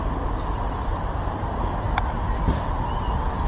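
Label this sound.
bird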